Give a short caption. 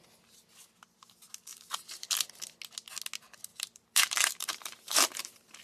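Foil wrapper of a 2022 Topps Gypsy Queen baseball card pack being torn open and crinkled by hand: a run of irregular crackles.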